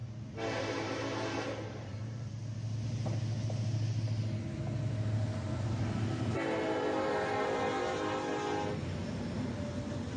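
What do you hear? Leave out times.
Diesel locomotive approaching and sounding its multi-note air horn in a series of blasts, some long and some short.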